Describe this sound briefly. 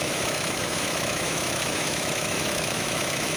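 Motorized outrigger boat's engine running steadily as the boat cruises over open water.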